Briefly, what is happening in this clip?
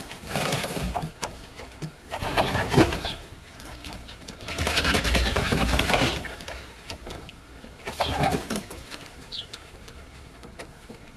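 Young racing pigeons bathing in a shallow crate of water: repeated bursts of splashing and wing-flapping.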